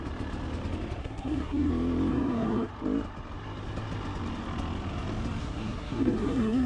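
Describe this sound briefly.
2024 Husqvarna TE300 single-cylinder two-stroke dirt bike engine being ridden on a trail. The revs climb and drop again and again.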